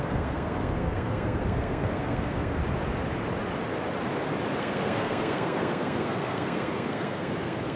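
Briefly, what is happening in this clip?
Steady sound of sea surf and wind.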